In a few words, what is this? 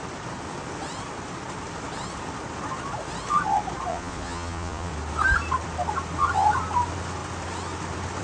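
magpie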